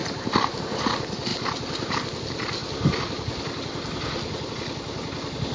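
Hoofbeats of a horse galloping on soft arena dirt, loud at first and fading as the horse runs off into the distance. There is one louder thud about two and a half seconds in.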